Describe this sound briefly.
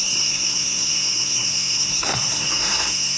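Steady high-pitched chorus of crickets and other night insects, trilling without a break.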